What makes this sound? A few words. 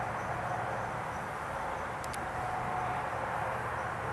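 ambient noise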